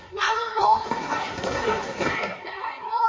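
Children talking loudly over one another; the words are not clear.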